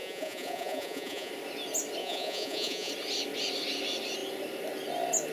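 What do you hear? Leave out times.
Garden birds calling: a low rise-and-fall call repeated several times.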